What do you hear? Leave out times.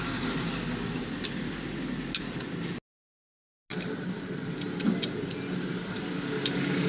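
Steady engine-like running hum with a few sharp clicks from hand tools being handled.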